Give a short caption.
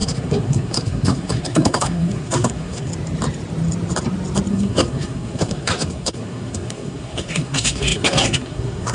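Felting needle stabbing repeatedly into a small piece of wool over a foam pad: faint, irregular pokes with a few quicker runs of jabs.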